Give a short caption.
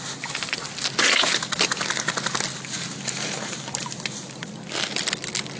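Two Dobermanns' paws pattering and crunching on wet gravel and stones at the water's edge.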